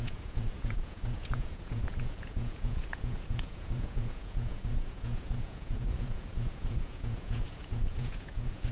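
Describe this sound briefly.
Night insects chirring in one steady, unbroken high-pitched trill, with a fast low pulsing underneath and a few faint scattered clicks.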